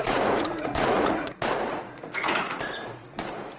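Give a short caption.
Celebratory gunfire at a Cretan wedding (mpalothies).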